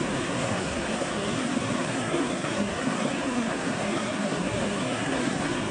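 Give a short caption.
A river in flood, muddy water rushing and churning white as it pours out through a stone bridge arch: a steady, unbroken rush of turbulent water.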